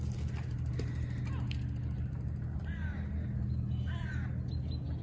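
A few short bird calls, about one and a half, two and a half and four and a half seconds in, over a steady low hum.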